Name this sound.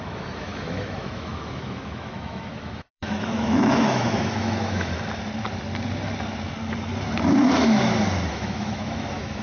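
car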